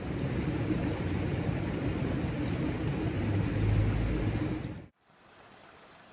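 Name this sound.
cricket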